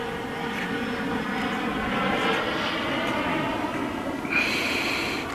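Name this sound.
jet engine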